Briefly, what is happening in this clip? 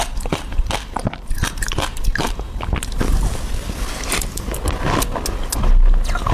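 Close-up crunching and chewing of crushed ice coated in matcha powder, a rapid run of crackling bites, mixed with a wooden spoon scraping and stirring through the icy mixture in a glass bowl.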